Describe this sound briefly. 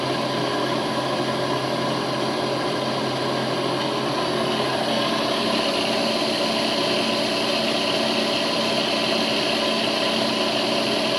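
Vertical milling machine running with its spindle turning, a small cutter feeding slowly down into a small part on fine feed. A steady motor hum.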